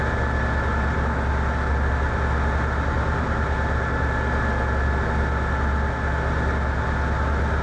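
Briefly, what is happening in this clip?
Light aircraft engine running at a steady, even drone with a deep low hum and faint steady tones above it, holding constant power throughout.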